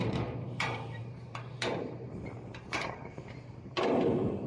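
Footsteps clanking on a ship's metal stairway, about one step a second, with a louder scuffing clank about four seconds in. A steady low hum runs underneath.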